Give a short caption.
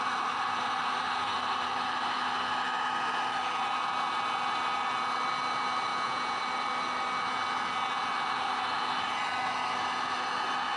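Handheld heat gun blowing steadily: a rush of air with a fan-motor whine, used over wet epoxy resin.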